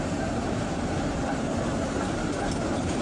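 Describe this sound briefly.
Articulated HTM city tram running past on its rails.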